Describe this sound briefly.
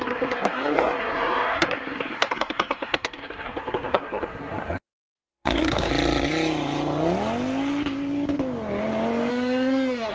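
Stage 2 remapped Audi RS3's turbocharged five-cylinder engine through a sports exhaust.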